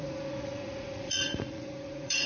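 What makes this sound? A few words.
clink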